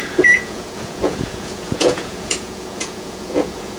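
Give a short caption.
Electric range's control-panel beeps as its buttons are pressed to set a 12-minute timer.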